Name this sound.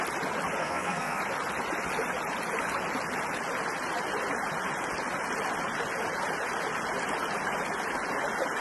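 stream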